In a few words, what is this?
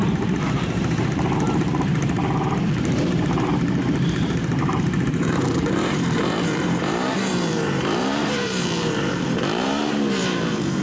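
ATV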